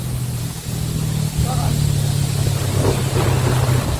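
A golden retriever leaps from the bank into a pond with a splash about three seconds in, to swim out for a retrieve. Under it runs a steady low motor hum.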